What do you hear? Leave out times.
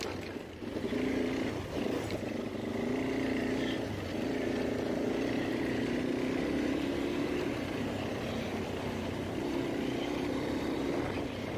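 Arctic Cat 400 ATV engine running while riding over a rough dirt trail, its note rising and falling with the throttle.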